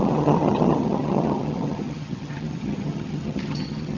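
Wind noise rumbling on the microphone that dies away about halfway through, with a few faint clicks near the end.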